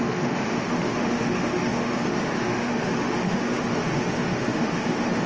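Steady rush and trickle of circulating water in a saltwater aquarium, with a faint steady hum underneath.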